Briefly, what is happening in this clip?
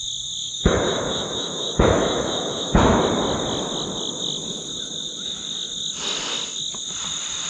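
Shotgun shots from dove hunters.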